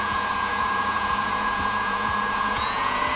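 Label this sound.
electric mixer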